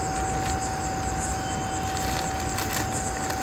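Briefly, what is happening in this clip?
Steady low background hum with one constant mid-pitched tone held unbroken throughout, and a few faint clicks and scrapes.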